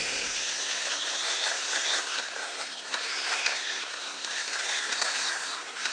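Yokomo Dogfighter YZ-834B electric RC buggy driving, its motor and gears whining higher and lower with the throttle.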